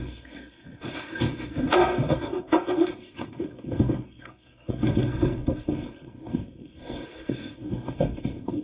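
Rubber heater hose being worked and pushed onto a heater core pipe by hand: irregular rubbing and clicking handling noises, with a sharp knock about two seconds in.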